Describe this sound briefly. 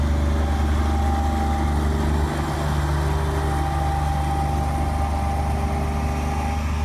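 Bobcat skid-steer loader's diesel engine running steadily while it scoops and places fresh asphalt.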